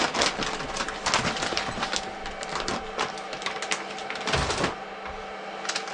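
Plastic packaging crinkling and rustling as it is handled and pulled open, in dense irregular crackles that ease off about four and a half seconds in and pick up again near the end.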